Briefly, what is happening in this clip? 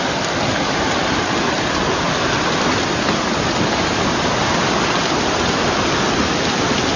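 Steady rush of water from a waterfall, growing slowly louder.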